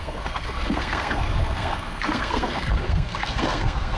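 Pond water sloshing and splashing as someone wades slowly through the shallows, with a few sharper splashes in the second half.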